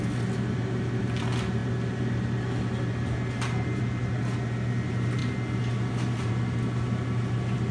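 Gas burner under a copper candy kettle running with a steady low hum, with a few light knocks in the room.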